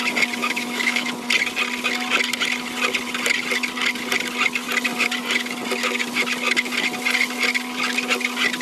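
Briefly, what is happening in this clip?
Small Suzuki outboard motor running at a steady low speed, with water churning in its wake.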